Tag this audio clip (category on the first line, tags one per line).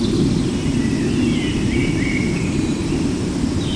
Soundscapes > Nature
field-recording
sound-installation
artistic-intervention
modified-soundscape
alice-holt-forest
phenological-recording
raspberry-pi
data-to-sound
soundscape
Dendrophone
natural-soundscape
weather-data
nature